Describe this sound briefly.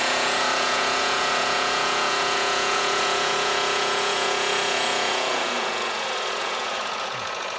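Small model steam engine in a steamboat, run dry on the bench, going fast and unloaded with a steady whir and hiss.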